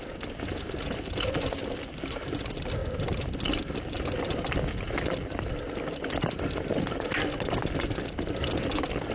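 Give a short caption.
Mountain bike ridden over a rocky singletrack trail: a steady noise of tyres running over stones and dirt, with the bike rattling and frequent sharp knocks as the wheels strike rocks.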